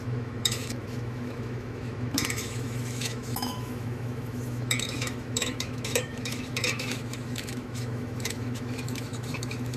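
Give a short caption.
Stainless steel mesh strainer and steel bowls clinking and scraping against each other as mango pieces are scooped out and tipped into the spice mix, in irregular sharp clinks. A steady low hum runs underneath.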